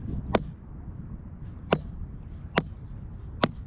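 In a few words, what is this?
mallet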